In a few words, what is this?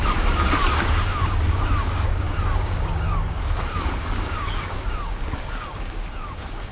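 soundtrack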